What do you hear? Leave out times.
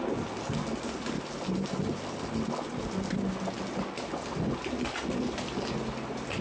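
Sole fish frying in hot coconut oil: a steady sizzle with scattered pops and crackles.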